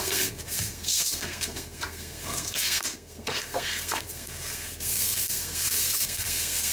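Hands rubbing over a sheet of paper to press a glued patterned paper panel flat, then paper sheets being lifted, slid and laid down on the cutting mat, with a sharp tap a little before halfway through.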